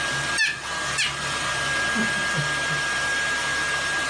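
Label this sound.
hair dryer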